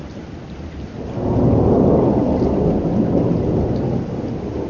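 Rain falling steadily under a long, deep rolling rumble of thunder that swells about a second in and slowly dies away.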